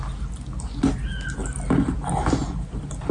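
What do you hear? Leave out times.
Close-up chewing and biting of a yellow sandy clay cookie coated in soft clay paste.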